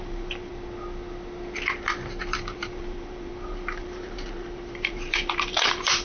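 Hard plastic clicks and taps from handling a DX Rising Hopper Progrise Key toy: two or three sharp clicks about one and a half seconds in, then a quick run of clicks near the end, the loudest about five and a half seconds in. A faint steady hum lies underneath.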